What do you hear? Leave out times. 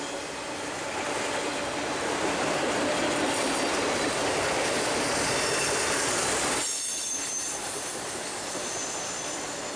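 Loaded multilevel autorack freight cars rolling past close by: a loud, steady rumble of steel wheels on rail with high-pitched wheel squeal that comes and goes.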